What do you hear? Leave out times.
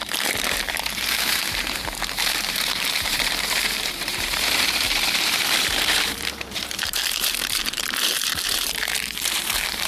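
Plastic groundbait bags crinkling and rustling as dry feeder bait mix is poured from them into a plastic bucket, the crumbly mix hissing as it falls.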